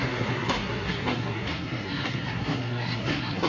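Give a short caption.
Passenger train coaches rolling past at close range: a continuous low rumble with a dense, irregular clatter of wheels over the rail joints.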